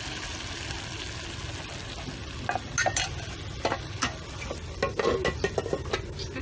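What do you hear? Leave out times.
Ginger and fish sizzling in an aluminium wok while a metal ladle stirs and scrapes them, clinking sharply against the pan many times.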